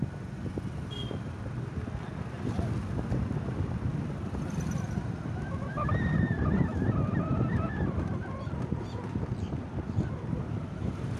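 Wind buffeting the microphone and road rumble from riding an electric scooter, with a vehicle horn honking in a wavering tone from about five and a half to eight and a half seconds in.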